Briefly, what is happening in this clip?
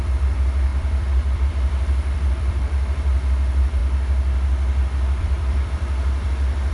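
Amtrak diesel locomotives idling at the head of a stationary passenger train: a steady low rumble.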